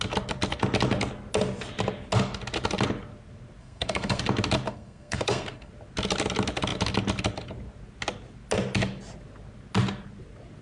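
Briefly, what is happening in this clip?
Typing on a computer keyboard.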